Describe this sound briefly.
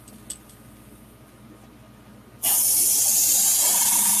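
Iwata HP-CS airbrush spraying.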